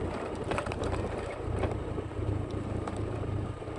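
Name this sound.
scooter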